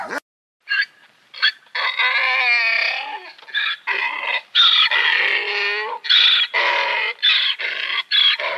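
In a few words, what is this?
dog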